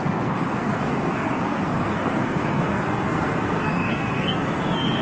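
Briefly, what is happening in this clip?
Steady low rushing outdoor ambience.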